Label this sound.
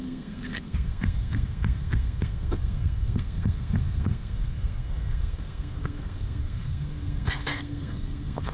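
knocking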